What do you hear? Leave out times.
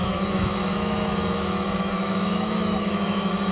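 DJI Phantom quadcopter's motors and propellers buzzing steadily in flight, heard loud and close from the GoPro mounted on the drone, the pitch wavering slightly as the motors adjust.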